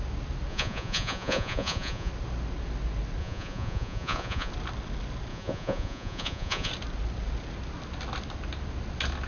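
Typing on a computer keyboard: irregular bursts of key clicks as an email address is entered, over a steady low hum.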